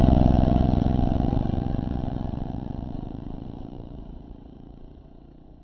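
Motorcycle engine running steadily while being ridden, its firing pulses even throughout, the whole sound fading out gradually to near silence by the end.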